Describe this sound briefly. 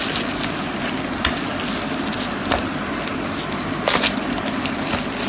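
Handling of a boxed phone being lifted out of its plastic wrap and tissue: faint rustling with a few sharp clicks and taps.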